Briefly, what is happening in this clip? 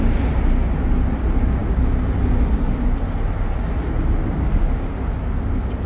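Ferry engines rumbling steadily underway, heard from the open deck.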